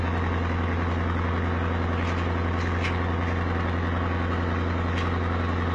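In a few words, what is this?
boat engine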